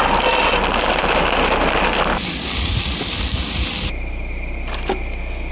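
Chopped cauliflower sizzling in a pan on an electric hot plate as it is stirred. The sound changes abruptly twice, and there is a single sharp click about four and a half seconds in.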